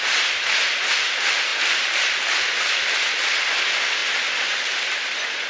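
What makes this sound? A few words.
applause, badminton rally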